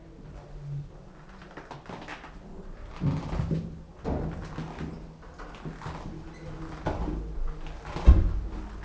soft steps down the wooden stairs, passers-by, keys, quiet words ...